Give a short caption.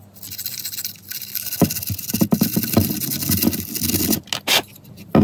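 Small wire brush scrubbing the brass carbon-brush holders of a vacuum cleaner motor in short bursts of scratchy strokes, cleaning grime off the power contacts.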